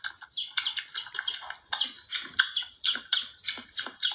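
A quick, unbroken run of short, bird-like chirps and tweets, several a second.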